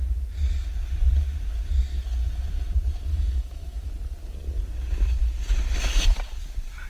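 Wind buffeting the microphone of an action camera on a downhill ski run, a loud uneven low rumble. About five and a half seconds in, a short hiss of snow scraping under the rider's edges rises above it.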